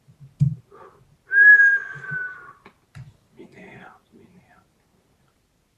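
A man whistling one short note that falls slightly in pitch, about one and a half seconds in. Quiet muttering comes before and after it.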